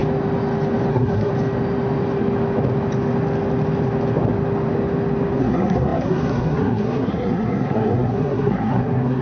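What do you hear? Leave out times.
Running noise of an N700 series Shinkansen, heard inside the passenger cabin.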